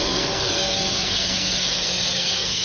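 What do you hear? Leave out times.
Compressed air hissing steadily out of the tyre pressure control system as the tractor-and-tanker tyres are let down to lower pressure for a wider footprint in the field.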